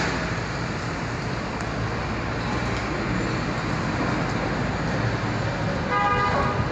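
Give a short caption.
Steady street traffic noise.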